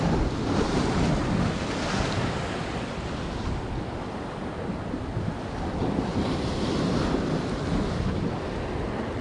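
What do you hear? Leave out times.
Ocean surf washing over jetty rocks, with wind noise on the microphone.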